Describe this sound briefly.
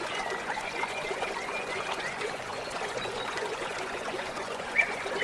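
Steady hiss like running water.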